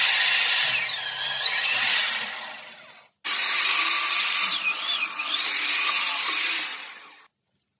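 Corded electric drill mounted in a drill guide stand boring into a softwood board, in two runs of about three and four seconds. The second starts abruptly. The motor's whine dips and rises as the bit loads up in the wood and frees again.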